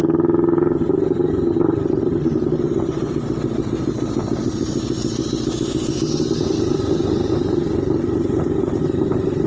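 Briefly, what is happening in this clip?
Motorcycle engine running at riding speed, heard from on the bike. Its note rises and falls several times with the throttle.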